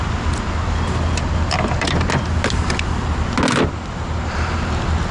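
Clicks and knocks of fishing gear being handled in a kayak, a quick run of them about one and a half to two and a half seconds in and a louder noisy burst about three and a half seconds in, over a steady low rumble.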